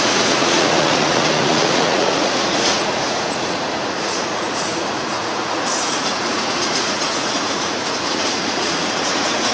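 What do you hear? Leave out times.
Double-stack container cars of a freight train rolling past: a steady noise of steel wheels on rail.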